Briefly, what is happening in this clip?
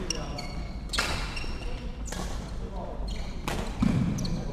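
Badminton play in a large echoing sports hall.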